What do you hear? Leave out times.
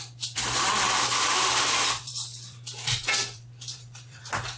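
A curtain being drawn across a window.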